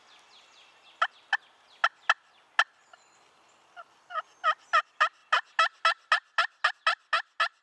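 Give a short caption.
Loud turkey calls: five sharp, separate notes.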